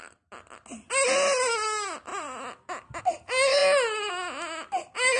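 Newborn baby crying hard: after a second of short gasps, three long wailing cries, each falling slightly in pitch at its end.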